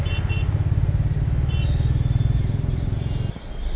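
Low, steady rumble of traffic and a moving vehicle, with a few short high chirps near the start and again about two seconds in; the rumble falls away about three and a half seconds in.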